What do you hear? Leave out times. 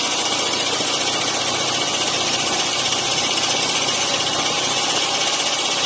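Dnepr MT-9 sidecar motorcycle's flat-twin engine running steadily under way at an even road speed.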